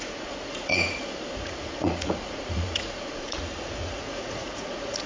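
Close-up eating sounds of someone chewing a bite of Chinese sausage: soft scattered mouth clicks. About a second in, a single sharp clink of tableware rings out, the loudest sound.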